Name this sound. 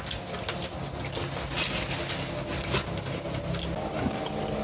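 chewing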